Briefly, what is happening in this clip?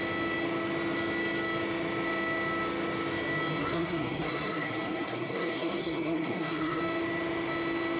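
Steady industrial machine hum with a constant whine and a few light clicks and knocks.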